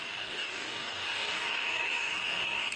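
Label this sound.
angle grinder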